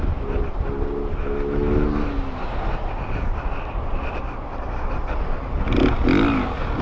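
Wind noise on the microphone from riding a Honda 160 cc single-cylinder motorcycle, with the engine running under it. A steady pitched tone holds from about half a second in to about two seconds in.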